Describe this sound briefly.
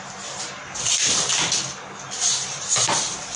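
Snap-off utility knife cutting and scraping through corrugated cardboard in short, irregular scratchy strokes.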